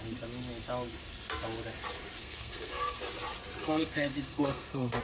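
Curry sizzling in a steel kadai on a gas burner while a metal ladle stirs it. There is a sharp clink of the ladle against the pan about a second in, and another near the end.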